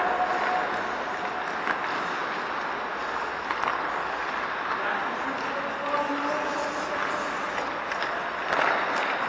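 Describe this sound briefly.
Ice rink ambience: hockey skates carving and scraping across the ice in a steady wash of noise, with occasional stick and puck clicks and faint distant voices.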